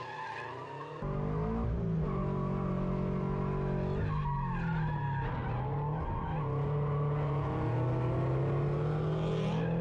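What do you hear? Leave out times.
Toyota 86 drift car engine revving up and down, its pitch rising and falling, with tyres squealing as it slides.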